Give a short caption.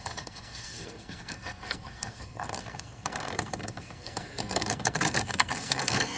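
Hands pulling and working loose the plastic trim bezel around a 2005 Dodge Caravan's instrument cluster.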